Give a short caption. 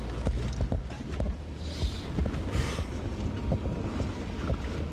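Steady low engine and road rumble of a taxi driving, heard inside the cab, with a few faint knocks and rustles.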